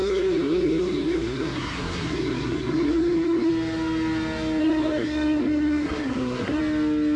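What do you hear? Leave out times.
Suzuki GSX-R1000R inline-four fitted with a Brock's Performance full exhaust, running on a chassis dyno.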